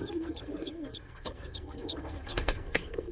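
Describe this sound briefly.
Newly hatched chicken chick peeping.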